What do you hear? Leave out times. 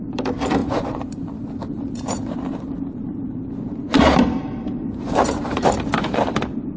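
Footsteps and the knocking of a chair being carried and set down, in short clusters of sharp clicks.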